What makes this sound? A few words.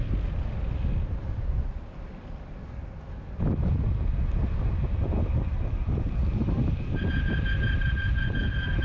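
wind noise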